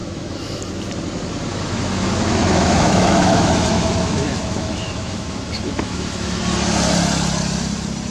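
Road traffic going by: a vehicle's noise rises to a peak about three seconds in and fades, then a second swell follows about seven seconds in.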